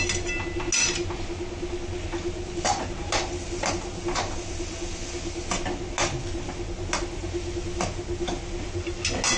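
Perforated steel ladle knocking and scraping against an aluminium kadhai while stirring a thick cooked vegetable mixture: a string of irregular sharp taps, the loudest about a second in. A steady low hum runs underneath.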